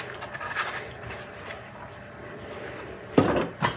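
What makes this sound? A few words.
dough handling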